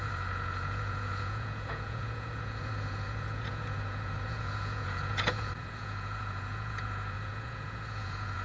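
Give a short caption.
Case backhoe's diesel engine running steadily while the hoe digs.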